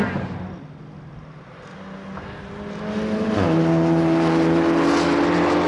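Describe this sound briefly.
Race car engines at full throttle on track.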